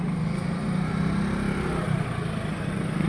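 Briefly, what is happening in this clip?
Small motorcycle engine running at low speed.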